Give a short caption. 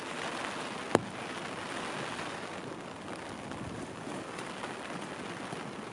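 Steady hiss of heavy rain falling.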